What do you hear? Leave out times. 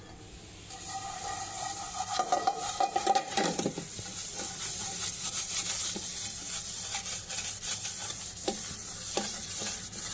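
Scrub pad scouring the inside of a stainless steel pan coated with dishwash-bar soap: a steady rasping hiss with many small ticks.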